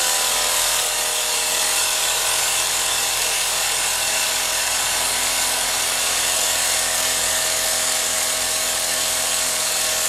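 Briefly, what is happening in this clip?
Wilesco D457 gas-fired model steam engine running fast under a good head of steam: a steady whir and hiss with several constant whining tones.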